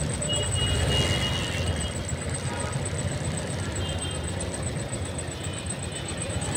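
Floodwater sloshing and splashing around cycle rickshaw wheels wading through a flooded street, over a steady low rumble. Brief high tones come about a second in and again about four seconds in.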